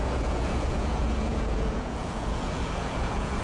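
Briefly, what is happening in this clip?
City street traffic: cars and buses passing.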